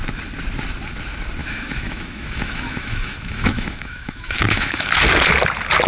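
Wind and water rushing past an inflatable tube towed at speed, a low steady rumble. About four seconds in, a loud crash of water as the tube tips over and the rider goes in, followed by churning water and splashes.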